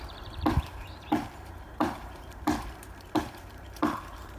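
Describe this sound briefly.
Hatchet chopping into a dead tree branch.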